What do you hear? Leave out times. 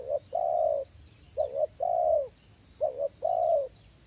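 Spotted dove cooing.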